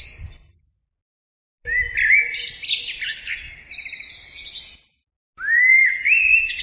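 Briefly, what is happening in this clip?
Eurasian blackbird singing.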